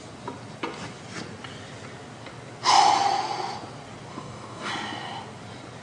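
A man's forceful breaths, a strong one about two and a half seconds in and a weaker one about two seconds later, after a few faint clicks: a lifter's bracing breaths while set up over a loaded barbell before a deadlift.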